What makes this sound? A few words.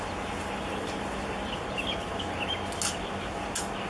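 ambient noise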